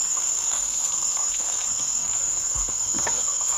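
A steady, unbroken high-pitched chorus of insects trilling, with a few faint clicks.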